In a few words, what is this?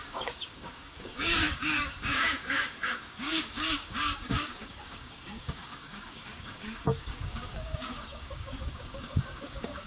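duck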